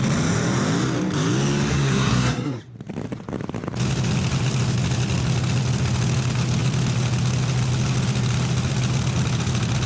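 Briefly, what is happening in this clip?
Supercharged nitromethane-burning V8 engines of front-engine Top Fuel dragsters.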